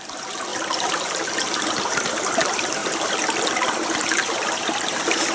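Running water: a steady trickling hiss with fine crackles, fading in from silence over the first second.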